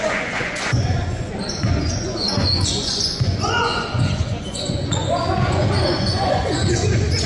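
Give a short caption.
Youth basketball game in a large gym: the ball dribbling and bouncing on the hardwood court in short repeated thuds, with players and spectators calling out, echoing in the hall.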